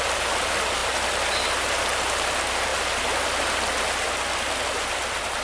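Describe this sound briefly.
Rushing water of a shallow braided river, a steady hiss that swells slowly and fades away.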